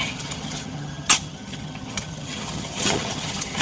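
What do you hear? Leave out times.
Long-handled hoe chopping and scraping into stony red earth, with loose soil and clods falling away: about six sharp, irregular strikes.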